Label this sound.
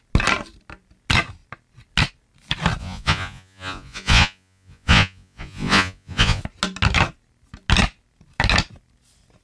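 wooden sticks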